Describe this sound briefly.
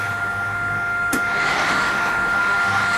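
Model train running on the layout track: a steady rolling hiss under a thin steady high tone.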